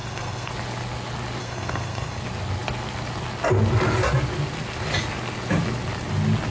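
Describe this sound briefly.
Shrimp simmering in a garlic butter sauce in a wok, a steady bubbling sizzle, with a few sharp knocks against the pan.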